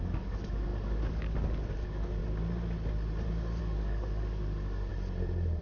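Toyota Hilux 2.4-litre diesel engine rumbling at low revs as the pickup crawls over loose rocks, with a few sharp clicks of stones under the tyres. The rumble drops away somewhat near the end.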